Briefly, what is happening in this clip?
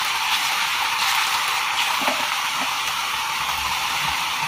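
Hot soybean oil sizzling softly as stuffed rice-flour dumplings (puli pitha) are laid in to fry.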